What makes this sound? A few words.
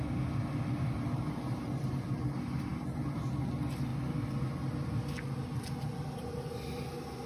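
pellet grill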